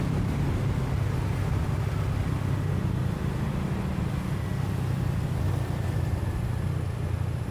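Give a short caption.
Motorcycle taxi running through city traffic, heard from the pillion: a steady low engine and road rumble.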